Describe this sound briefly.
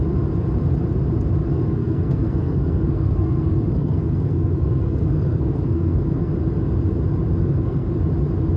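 Steady cabin noise inside an Airbus A220 in flight: an even, unbroken rumble of airflow and its Pratt & Whitney PW1500G geared turbofan engines, with a faint steady hum over it.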